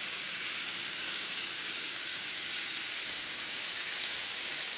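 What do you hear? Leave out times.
N gauge model trains running on the layout's track.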